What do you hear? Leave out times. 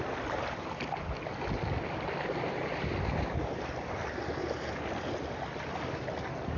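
Floodwater from an overflowing river rushing past in a steady, churning wash.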